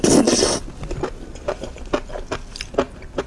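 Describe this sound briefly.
Close mouth sounds of eating chili-sauced enoki mushrooms: wet chewing, smacking and clicking.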